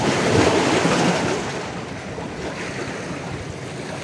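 Sea surf washing against the rocks: a wave swells up over the first second or so, then the wash settles into a steady hiss.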